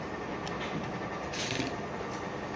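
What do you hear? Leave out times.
Scattered light clicks and taps as hands handle a circuit board in an aluminium case and a small part, over a steady background hiss.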